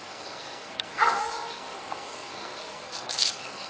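A short animal call a little over a second in, then a brief harsh, hissy sound a little after three seconds, both faint over a steady outdoor background.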